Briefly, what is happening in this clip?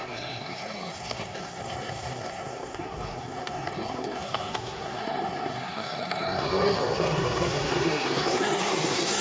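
Twin electric ducted fans of an E-flite A-10 Thunderbolt II model jet whining on its takeoff run.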